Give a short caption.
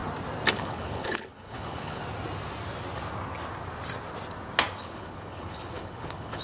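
A bunch of keys rattling and clicking as a key is worked in a brass knob door lock.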